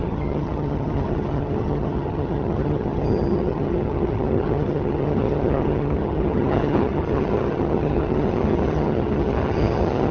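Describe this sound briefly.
R62A subway car heard from inside as it runs along the track: a steady rumble of wheels and car body.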